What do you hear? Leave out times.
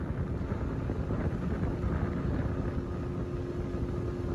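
Boat engine running steadily as the boat travels along the river, its pitch holding level.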